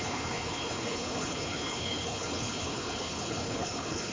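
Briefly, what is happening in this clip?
Steady jet engine and rushing-air noise heard from inside a jet fighter's cockpit in flight.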